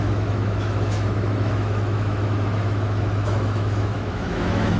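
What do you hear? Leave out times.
Steady background noise with a constant low hum.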